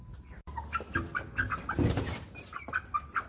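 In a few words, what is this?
chicken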